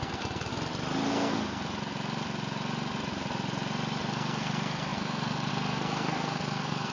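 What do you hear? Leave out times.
Honda HR215 lawn mower's single-cylinder four-stroke engine running steadily, freshly pull-started.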